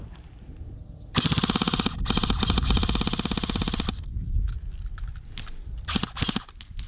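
Airsoft gun firing on full auto: a short rapid burst, then after a split-second pause a longer burst of about two seconds. A few separate sharp clicks follow near the end.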